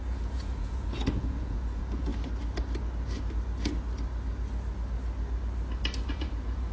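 Steady low hum with a scattering of light clicks and ticks, a small cluster of them about six seconds in.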